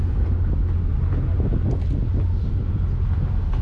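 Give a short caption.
A fishing trawler's engine running with a steady low drone.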